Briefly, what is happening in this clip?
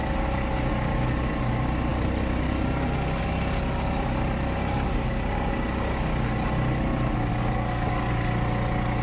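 Honda Pioneer 520 side-by-side's single-cylinder engine running steadily, its pitch shifting slightly a few times.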